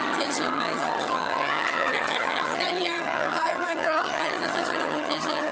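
Speech only: several voices talking over one another.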